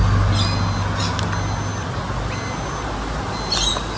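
A wireless meat thermometer gives a few faint short high beeps about one and two seconds in, its alarm that the pork has reached temperature. A bird chirps near the end, over a steady low background hum.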